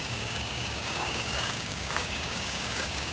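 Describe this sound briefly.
Steady rain falling.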